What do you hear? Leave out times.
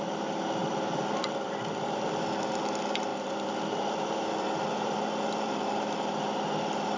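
Simulated diesel engine sound of a 1:16-scale RC military vehicle running steadily at a constant pitch.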